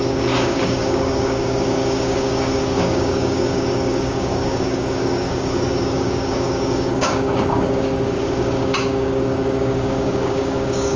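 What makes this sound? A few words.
hydraulic hauler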